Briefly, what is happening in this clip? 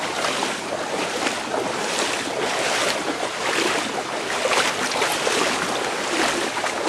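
Rushing water of a forest stream and waterfall, a steady even rush that changes abruptly several times.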